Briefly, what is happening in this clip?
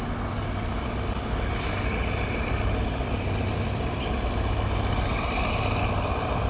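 GE diesel-electric locomotive approaching from a distance, its engine rumble growing gradually louder.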